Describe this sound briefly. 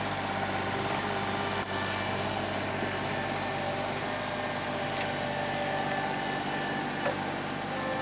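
Lynx LXD-1000T tracked mini skid steer's engine running steadily while the machine drives and turns on its rubber tracks, with a few brief knocks along the way.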